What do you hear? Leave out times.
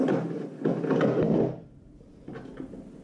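Plastic housing of a Mr. Heater Buddy propane heater being pried and pulled apart by hand and with a screwdriver on a wooden table: a busy run of clicks, knocks and scrapes.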